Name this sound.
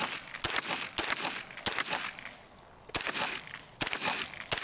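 rifle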